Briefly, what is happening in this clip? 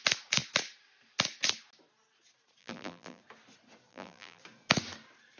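Pneumatic brad nailer firing nails through pine pallet boards into a cabinet top.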